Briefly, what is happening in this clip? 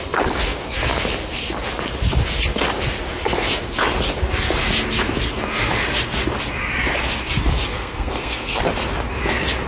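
Footsteps walking on a tarmac path, an irregular run of scuffs and taps with a few louder knocks.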